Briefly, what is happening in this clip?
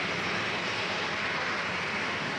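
Boeing 737-800 jet engines (CFM56 turbofans) running steadily at taxi power as the airliner taxis.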